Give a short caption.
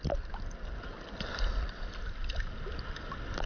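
Sea water sloshing and slapping against a camera held at the surface of choppy waves.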